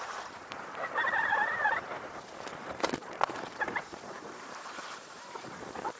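Skis scraping and chattering over packed snow, with sharp clacks and rattles as the edges hit bumps on the piste. A short shout rings out about a second in.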